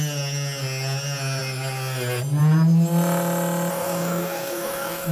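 Homemade table saw driven by a 12 V 775 DC motor, its blade cutting a PVC sheet: a steady whine with a rasping cut. The pitch dips a little, then rises again about two and a half seconds in as the blade comes free of the sheet.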